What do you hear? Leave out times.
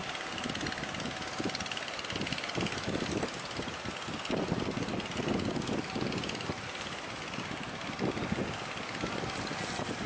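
Surf breaking and wind buffeting the microphone in irregular gusts, with the engines of motorised wooden outrigger fishing boats running under it.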